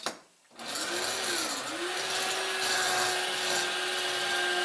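A few sharp clicks, then a power drill starts about half a second in and runs steadily, boring into a Defiant deadbolt lock from the outside of the door. Its motor pitch sags briefly and recovers soon after starting, then holds steady.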